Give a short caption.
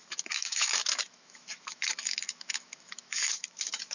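A foil trading-card pack wrapper from 2012-13 Fleer Retro hockey being torn open and crinkled by hand, in three bursts of rustling.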